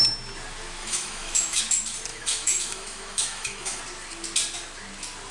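Small metal clicks and scrapes as the steel parts of a Grand Power X-Calibur pistol frame are handled and worked, with one sharp click about three and a half seconds in.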